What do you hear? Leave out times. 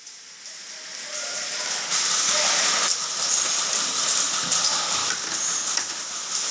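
Airsoft guns firing.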